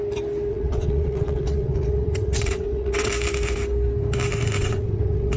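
Stick (arc) welding on steel: the electrode's arc crackling in about four short bursts in the second half, over a steady hum.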